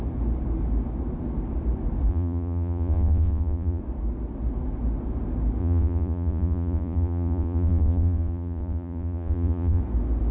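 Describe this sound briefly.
Car driving on a city road: a steady low rumble of tyres and engine.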